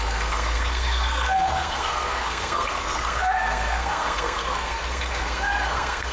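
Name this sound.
birds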